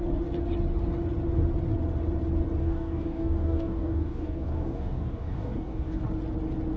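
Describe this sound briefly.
Suzuki Jimny on the move at a steady cruise: engine drone and road rumble.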